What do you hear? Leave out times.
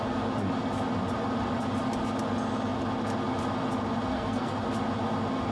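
Hobby paint spray booth exhaust fan running with a steady hum.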